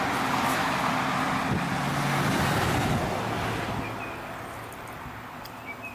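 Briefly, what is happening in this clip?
A road vehicle driving past.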